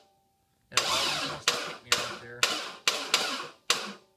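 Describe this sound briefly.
Starter motor of a 383 stroker small-block Chevy V8, bumped in short bursts from a push-button switch with the spark plugs out, turning the engine over without compression to bring it up to top dead center.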